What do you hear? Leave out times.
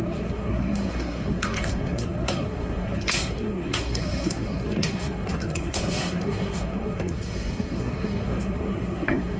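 Thick raisin pie filling bubbling in a stainless saucepan as it is stirred with a silicone spatula: scattered soft pops and squelches over a steady low hum, the cornstarch-and-sugar mix thickening on the heat.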